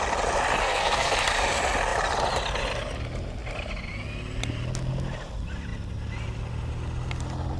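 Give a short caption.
Radio-controlled car skidding in circles on loose dirt: a long gritty hiss of spinning tyres throwing dirt.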